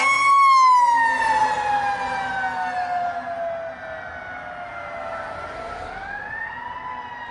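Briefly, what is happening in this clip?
Fire engine siren wailing in repeated sweeps, each a quick rise and a long fall, louder as the truck approaches.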